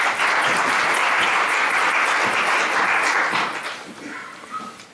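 Audience applauding in an auditorium: a dense patter of many hands clapping that fades out about four seconds in.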